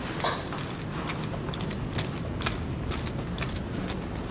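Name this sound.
footsteps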